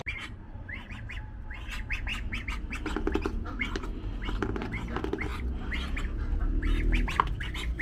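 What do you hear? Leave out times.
White domestic duck quacking in short calls, with quick clicks and taps as its bill pecks at tomato pieces held in a hand.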